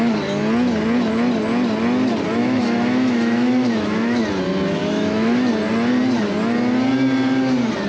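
Snowmobile engine running under way, its note wavering up and down a few times a second as the throttle and load change, over steady rushing noise. The engine speed drops briefly about halfway through and again near the end.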